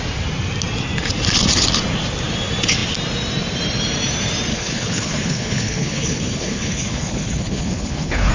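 Wind buffeting an action camera's microphone, mixed with water splashing from paddle strokes against a paddle board. It opens with a brief thump, and there are a few sharp splashes or knocks about a second in.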